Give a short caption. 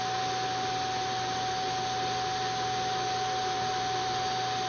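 Eufy X8 Pro self-emptying base station's suction motor evacuating the docked robot vacuum's dustbin.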